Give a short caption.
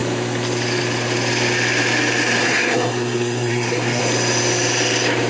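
A hand-held turning tool cutting a spinning cocobolo blank on a wood lathe.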